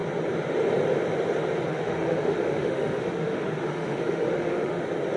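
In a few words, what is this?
noise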